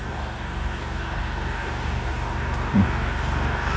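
A small engine running steadily at an even idle, growing slightly louder, with a brief voice sound about three seconds in.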